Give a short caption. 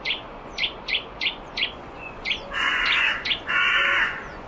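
Woodland birdsong.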